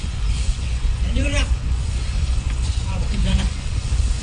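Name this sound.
frying fish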